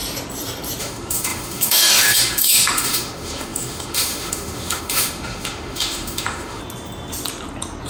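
Close-up eating sounds: spicy instant noodles being slurped and chewed, with a fork clicking and scraping on a steel plate. Two loud, short sounds come about one and a half and two and a half seconds in.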